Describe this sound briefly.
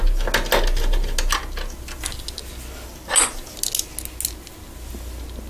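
Small parts of an AIO cooler's Intel mounting kit being handled and set around a CPU socket: scattered light clicks and rattles in two short flurries.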